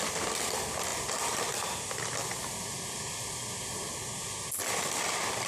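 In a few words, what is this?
chip packet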